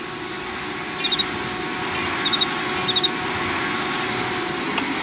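Canister vacuum cleaner running with a steady hum and whoosh, switched off with a click near the end as its motor begins to wind down. Over it, a cricket chirps in short high trills three times.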